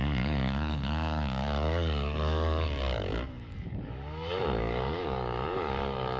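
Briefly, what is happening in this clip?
Dirt bike engines revving, their pitch rising and falling with the throttle. Two long passes are heard.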